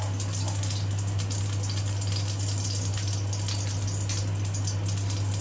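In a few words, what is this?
frying oil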